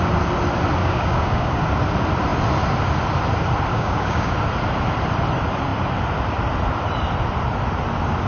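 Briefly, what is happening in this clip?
High wind blowing steadily.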